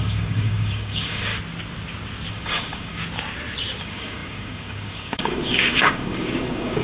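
Hands handling an aluminium beer can on a wooden cutting board: a few faint light knocks, then one sharp click about five and a half seconds in. A low hum fades out after about a second and a half.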